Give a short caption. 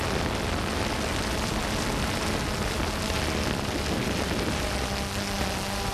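Drone motors and propellers humming steadily, heard through heavy wind rush on the on-board microphone.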